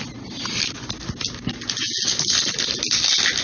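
Foil wrapper of a trading-card pack crinkling and tearing as it is handled and opened, in faint scattered rustles that grow louder toward the end.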